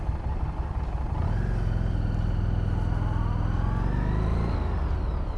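Harley-Davidson motorcycle engine pulling through a curve: it revs up about a second in, rising in pitch, then drops back near the end as the throttle is rolled off to brake.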